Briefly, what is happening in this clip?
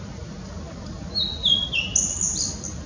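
Male blue-and-white flycatcher singing: two phrases of quick high notes.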